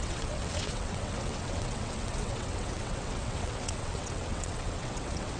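Steady outdoor hiss of wind and falling snow on the ice, with a few faint scattered ticks.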